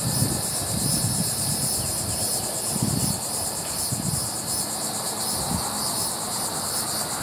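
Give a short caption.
Steady, shrill insect chorus with a fast pulsing trill. Underneath it is a low, uneven rumble from the hydraulic grapple truck at work.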